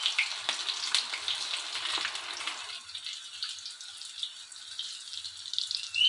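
Potato and aubergine pakoras in gram-flour batter deep-frying in hot oil in a wok: a steady crackling sizzle with many fine pops, easing to a quieter sizzle about three seconds in.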